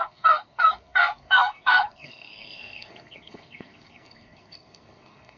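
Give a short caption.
Wild turkey yelping.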